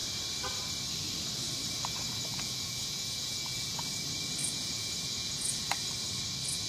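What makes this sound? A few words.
insects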